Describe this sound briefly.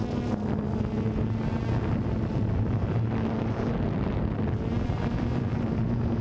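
DJI Phantom 2 quadcopter's motors and propellers buzzing steadily in flight, with wind rushing over the microphone.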